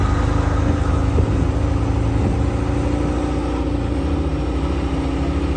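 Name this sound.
truck engine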